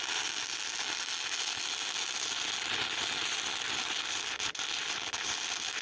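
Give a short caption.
Stick (arc) welding a steel shaft onto a lawnmower belt pulley: two short arc strikes.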